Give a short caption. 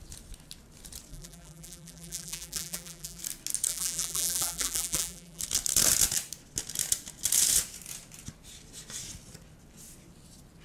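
Clear plastic sleeve crinkling as gloved hands pull it open and rip it apart.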